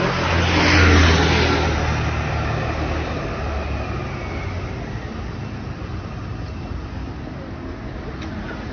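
A motor vehicle passes close by about half a second in. Its engine hum and road noise swell and then fade away over the next few seconds, leaving steady background street traffic.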